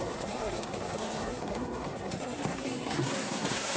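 Hooked shark thrashing at the surface beside a boat's hull, splashing water heavily, with steady wind noise on the microphone; the splashing grows stronger near the end.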